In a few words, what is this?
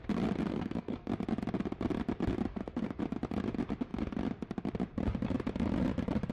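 fireworks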